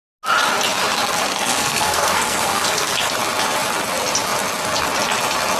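Hot oil sizzling and crackling around breadcrumb-coated banana fritters deep-frying in a small pan. The sizzle starts suddenly just under half a second in and then runs steadily.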